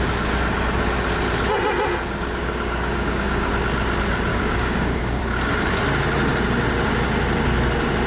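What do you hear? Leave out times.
Truck's diesel engine running steadily at low speed while manoeuvring.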